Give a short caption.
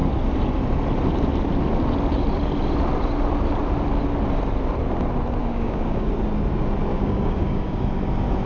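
Yamaha MT-25's 250 cc parallel-twin engine running under a rider on winding roads. The engine note rises and falls several times with the throttle.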